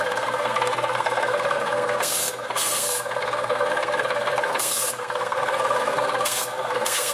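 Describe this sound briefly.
Restored belt-driven reciprocating air compressor running under its electric motor: a loud, steady mechanical hum and clatter.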